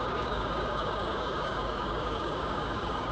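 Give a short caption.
Remote-control construction models running: a steady mechanical whir of small electric motors and gears.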